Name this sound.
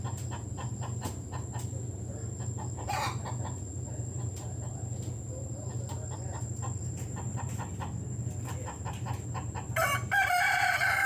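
rooster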